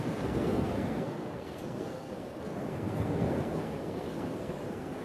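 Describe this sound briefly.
Wind and waves on open bay water, with wind buffeting the microphone.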